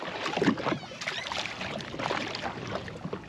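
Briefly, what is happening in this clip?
A hooked trevally splashing at the water's surface as it is drawn alongside a jet ski and grabbed by hand, with sloshing water and scattered short knocks from the handling.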